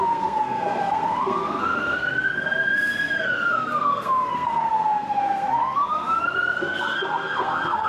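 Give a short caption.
UK emergency-vehicle sirens, police vans and cars among them, heard in several short clips. A slow rising-and-falling wail switches to a fast yelp.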